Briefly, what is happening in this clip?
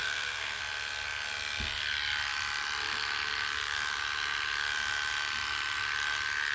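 Electric dog grooming clippers running steadily as they trim a dog's coat, a continuous motor hum and buzz whose pitch wavers slightly as the blade meets the fur.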